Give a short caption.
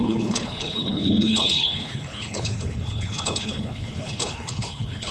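Metal hand tools clicking and clinking on motorcycle engine parts, with ratchet-like clicking, in irregular strokes over a low workshop background.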